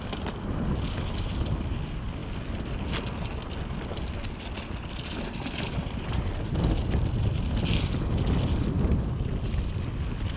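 Wind noise on the microphone of a mountain bike riding fast down a dirt trail, with tyres crackling over dry leaves and scattered clicks and rattles of the bike over bumps. It grows louder over the last few seconds as the speed picks up.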